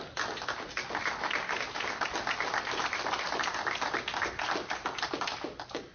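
Congregation applauding at the end of a sermon: many hands clapping steadily, thinning to a few scattered claps near the end.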